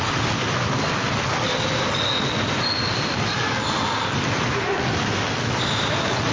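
Many basketballs dribbled at once on a hardwood gym floor: a dense, irregular patter of bounces with no single rhythm. Short, high sneaker squeaks cut in now and then.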